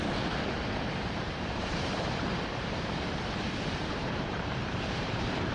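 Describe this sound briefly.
Loud, steady wind noise on the microphone of a camera moving along a road, an even rushing strongest in the low end with no breaks.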